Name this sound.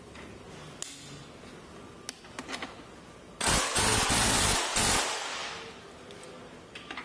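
impact wrench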